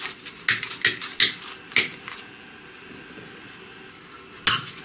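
Miniature metal toggle switches flipped by hand: four sharp clicks in quick succession starting about half a second in as the zone-code switches are set, then two louder clicks near the end as the validate switch is flipped on and off.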